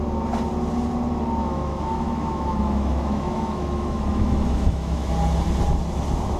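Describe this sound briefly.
Komatsu PC160 hydraulic excavator heard from inside its cab: the diesel engine running steadily under load, with a high whine coming and going as the hydraulics work.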